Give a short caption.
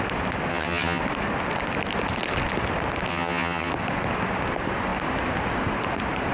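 Steady rain: a constant hiss with many irregular sharp taps of drops landing close by.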